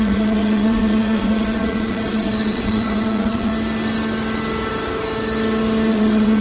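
Hydraulic power unit of a scrap metal baler running under load as the ram pushes a compressed bale of scrap wire out of the chamber: a steady mechanical hum with a strong held tone. The tone drops away just before the end.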